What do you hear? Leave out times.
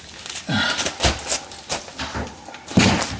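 Several knocks and thunks with rustling between them.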